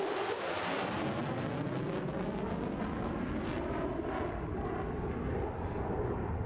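Fighter jet passing overhead: a loud jet roar with slowly sweeping tones, brightest about half a second in and then growing duller as it moves away.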